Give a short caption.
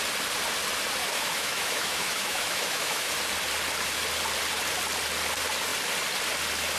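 Small forest stream running over rocks, with water falling down a rock face in a small cascade.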